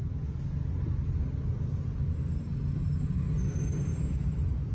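Car cabin noise while driving: a steady low rumble of engine and road noise, heard from inside the car.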